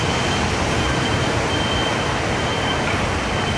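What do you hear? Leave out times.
Steady rushing noise of typhoon wind, with an uneven low rumble of wind buffeting the microphone.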